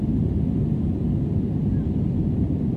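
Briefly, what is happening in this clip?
Airbus A321 cabin noise in the climb after takeoff: the jet engines and the airflow make a steady, even low rumble.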